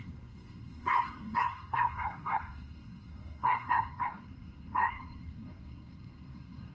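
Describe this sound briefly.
Small dog barking at a deer: high, sharp barks in quick bursts of two to four, about fifteen in all, with short pauses between the bursts.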